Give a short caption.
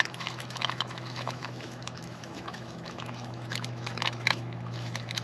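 A raccoon chewing, with irregular crunching and crackling clicks, over a faint steady low hum.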